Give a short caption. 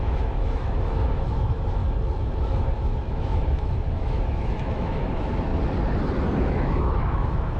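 Motorcycle engine running at a steady note under heavy wind rumble on the microphone while riding.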